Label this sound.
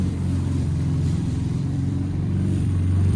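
lawn mower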